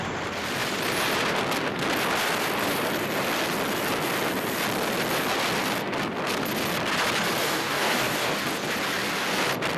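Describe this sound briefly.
Wind rushing over the microphone of a motorcycle moving at highway speed, with the bike's running noise beneath it.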